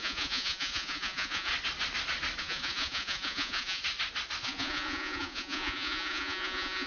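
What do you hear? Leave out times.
Southern Railway No. 4501, a 2-8-0 steam locomotive, working along the line with rapid, steady exhaust beats heard close up from the cab side.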